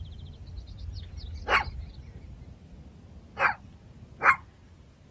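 Prairie dog giving short, sharp bark calls: one about one and a half seconds in, then two more close together near the end. A high, fast trill sounds at the start.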